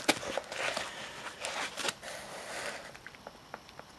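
Handling noise from a small clear plastic bag of mounting screws and the foam packing of a boxed water block: soft rustling with a few sharp, scattered clicks.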